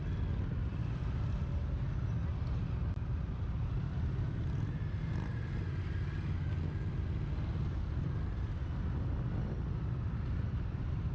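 Cruiser motorcycle engine running at low speed as it is ridden slowly through tight turns, heard under a heavy, steady low rumble.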